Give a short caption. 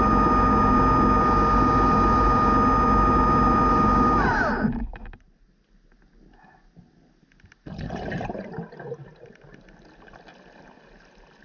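Underwater scooter (diver propulsion vehicle) motor running steadily with a whine.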